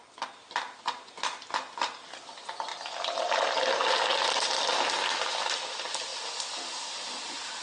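Tomato papad deep-frying in hot oil in an aluminium kadai: a few sharp ticks and crackles at first, then a loud sizzle that swells about two and a half seconds in as the papad is pressed under the oil with a wire skimmer, easing off gradually as it puffs up.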